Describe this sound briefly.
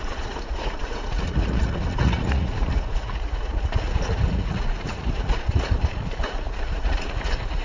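A Raleigh Ascent mountain bike rolling over a dirt road: rumbling tyre noise mixed with wind rumble on the microphone, and small irregular knocks and rattles from the bike over bumps.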